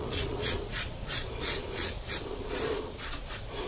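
Carbon safety razor with a Voskhod blade scraping through lathered stubble against the grain: faint, short, quick scraping strokes, about three a second.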